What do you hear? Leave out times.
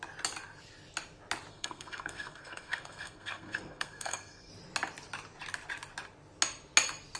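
Metal spoon stirring thick yogurt in a ceramic bowl.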